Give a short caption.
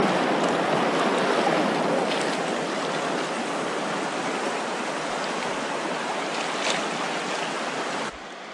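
Fast river current running through rapids around a kayak.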